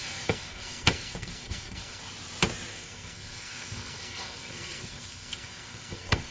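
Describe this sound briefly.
Cloth rag damp with rubbing alcohol wiping over a sanded oak tabletop, a steady rubbing hiss as it lifts the sanding dust, with a handful of sharp clicks along the way.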